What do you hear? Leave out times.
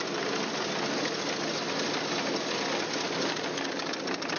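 Cedarapids MVP 280 cone crusher plant running: a loud, steady mechanical clatter and drone from the crusher and its drive, without let-up.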